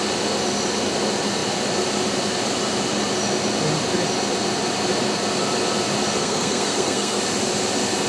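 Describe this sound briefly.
Steady machine-shop machinery noise: a continuous whir with a low hum that holds level the whole time.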